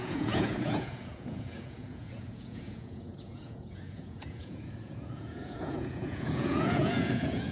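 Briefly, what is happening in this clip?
Traxxas X-Maxx 8S electric RC monster truck driving over grass.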